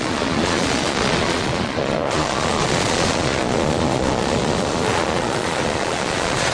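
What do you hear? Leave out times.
Rushing, churning floodwater with wind.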